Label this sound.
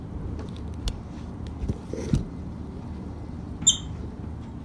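lovebird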